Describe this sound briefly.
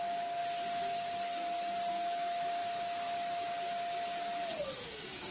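Electric balloon blower running: a steady high motor whine over rushing air.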